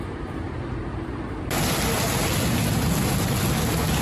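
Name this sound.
rain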